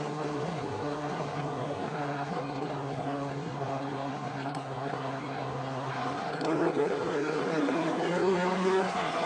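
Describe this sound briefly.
Car road and engine noise heard from inside the cabin at speed.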